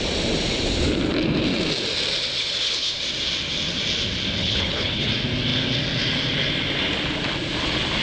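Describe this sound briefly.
Strong wind gusting over the microphone, a steady rough rumble with a rushing hiss.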